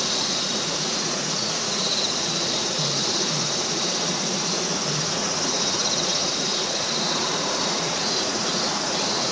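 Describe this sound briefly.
A steady chorus of insects in a rice field on a late-summer evening: an even, high shrill with no pauses, over a faint outdoor hiss.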